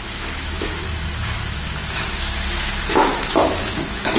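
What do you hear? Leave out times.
Egg fried rice (nasi goreng) sizzling in a metal wok on a portable gas stove, with a metal spoon scraping and clinking against the pan as it is stirred.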